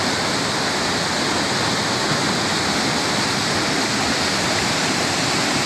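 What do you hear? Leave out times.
Waterfall: river water cascading down a steep rock slab into a pool, a loud, steady rushing of white water.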